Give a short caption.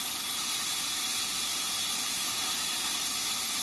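Large vertical sawmill band saw running and ripping a thick bark-edged plank of yellow wood as it is pushed past the blade: a steady, unbroken hissing whine.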